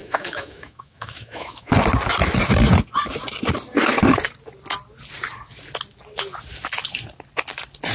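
Close mouth sounds of eating fast food: irregular crunching, biting and chewing, with a louder burst of rustling noise about two seconds in.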